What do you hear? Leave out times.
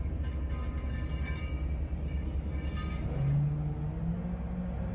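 Kato mobile crane's diesel engine running steadily.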